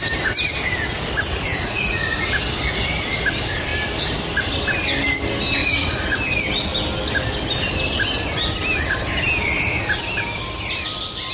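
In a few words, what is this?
birds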